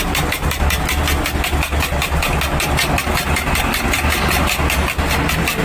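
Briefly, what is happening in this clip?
Metal spoon beating eggs in a ceramic bowl.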